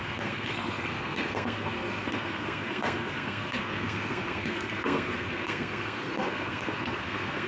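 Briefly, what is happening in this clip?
A steel spoon clinking against an aluminium saucepan and small glass bowls as custard is scooped and served.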